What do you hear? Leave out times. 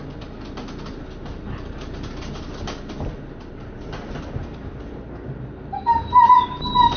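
A standard poodle and a husky scuffling together, with many light clicks throughout.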